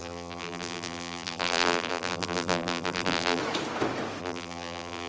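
Excavator working rock and soil with its bucket: about a second in, a burst of rattling, clattering stone lasts some two and a half seconds over the steady hum of the running diesel engine.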